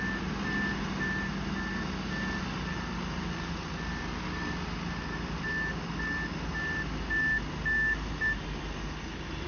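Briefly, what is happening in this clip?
Heavy diesel engine of a Shantui DH17B2 bulldozer working, its low rumble swelling and easing as the load changes.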